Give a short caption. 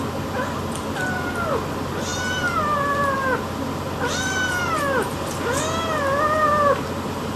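Kitten mewing repeatedly.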